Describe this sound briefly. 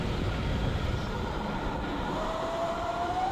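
Sur-Ron electric dirt bike ridden at speed on a dirt trail: the electric motor's whine rises and falls in pitch several times as the throttle is opened and eased, over a steady rush of wind and trail noise.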